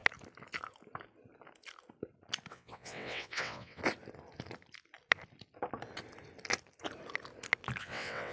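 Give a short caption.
Close-miked chewing and biting: a person eating pieces of pickled pork trotter held in the hand, with many short crunches at an irregular pace.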